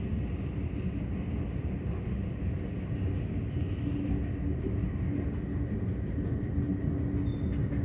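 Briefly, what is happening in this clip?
Long metro-station escalator running steadily, with a low mechanical rumble and a steady hum.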